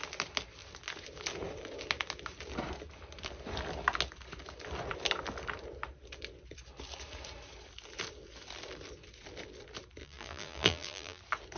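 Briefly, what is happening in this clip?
Hands squeezing and crumbling chunks of gym chalk treated with fabric softener: a continuous crunchy crumbling, dense with irregular sharp crackles and snaps, a few of them louder.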